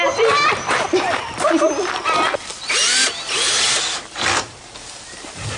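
Hens clucking and cackling in short, rapid, pitched calls as they are carried into a new coop. A noisy rustling burst comes about three seconds in, then a brief knock.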